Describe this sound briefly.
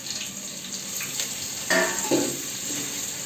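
Chopped onions frying with a steady sizzle in hot oil in an aluminium pot on a gas burner.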